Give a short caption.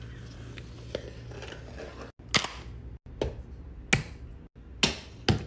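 Irregular sharp taps and thuds as fidget toys (pop-it poppets, a squishy stress ball) are set down and moved by hand on a paper-covered table, over a faint low hum.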